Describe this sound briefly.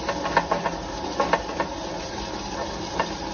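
Water from a garden hose running down through a wire bird cage and splashing into its plastic tray, with irregular clicks and rattles of the metal bars as hands scrub them.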